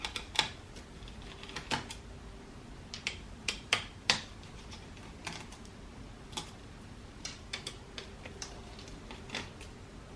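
Small precision screwdriver taking out a laptop's heatsink screws: scattered light metallic clicks and ticks of the bit working the tiny screws, several coming close together about three and a half to four and a half seconds in.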